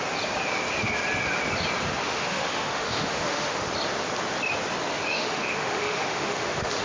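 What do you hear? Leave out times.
Outdoor ambience.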